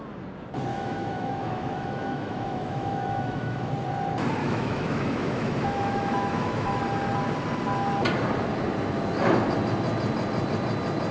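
Ship-to-shore container cranes at work: steady machinery noise with warning tones, first held, then beeping on and off, and a sharp clank near the end.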